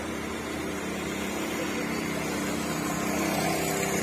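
Small boat's motor running steadily as the boat cruises along a canal, getting slightly louder toward the end.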